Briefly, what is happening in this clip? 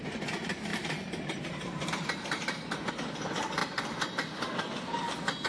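Freight train cars rolling past at speed: a steady rumble of steel wheels on rail with a rapid clickety-clack over the rail joints.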